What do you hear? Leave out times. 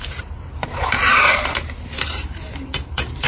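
Long metal spoon stirring rice into a large pot of water, with sloshing and scraping.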